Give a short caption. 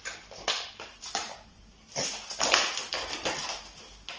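A Staffordshire bull terrier's paws in dog boots stepping and scuffing on a hardwood floor as it turns about.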